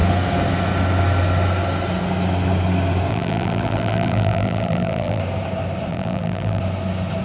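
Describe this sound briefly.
Kubota DC-105X rice combine harvester running while it cuts and threshes rice.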